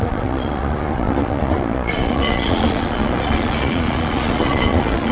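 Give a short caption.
JR Kyushu 783 series electric train pulling out of the station and running past.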